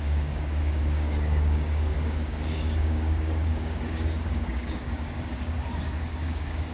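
Steady low hum of a motor vehicle engine amid city traffic noise, easing a little near the end, with a few faint high bird calls in the middle.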